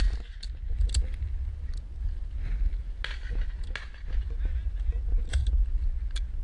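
A close shotgun shot from a Miroku MK70 over-and-under about half a second in, followed by several quieter, scattered sharp cracks and clicks over a low wind rumble.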